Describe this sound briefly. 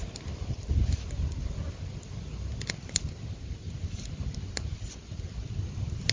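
A cleaver slicing thin rings off a small red onion held in the hand, with no board.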